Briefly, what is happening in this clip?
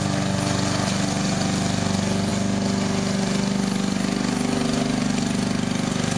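Small lawn mower engine running steadily at a constant speed on a radio-controlled robot mower, cutting grass as the mower drives across the lawn.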